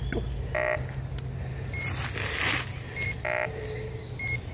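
Metal detector giving two short beeps about three seconds apart, with a brief soft rustle between them.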